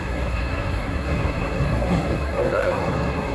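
VR Sr3 (Siemens Vectron) electric locomotive rolling slowly past while shunting: a low, steady rumble, joined about halfway through by a faint steady hum.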